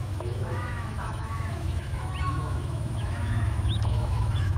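Ducklings peeping: a quick run of short high calls about a second in, then scattered single peeps, over a steady low hum.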